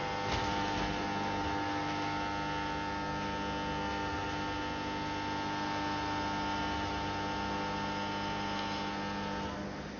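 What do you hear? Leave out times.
A steady machine-like hum made of several held tones.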